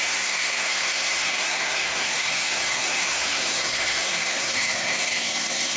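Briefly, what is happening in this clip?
Emirates Boeing 777's twin jet engines running at taxi power as the airliner taxis onto the runway.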